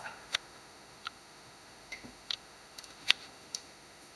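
A series of sharp, irregular clicks and taps, about eight of them, like small hard objects tapping together.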